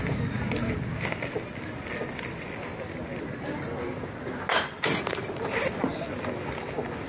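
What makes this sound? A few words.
catcher's mitt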